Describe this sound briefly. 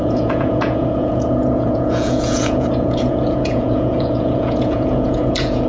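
Wet, squishy chewing and mouth sounds of people eating soft fufu and egusi stew by hand, with scattered small clicks, over a steady hum.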